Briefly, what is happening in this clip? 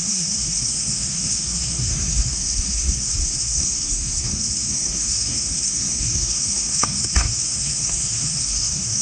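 A steady, high-pitched drone of a summer insect chorus, with low rumble underneath.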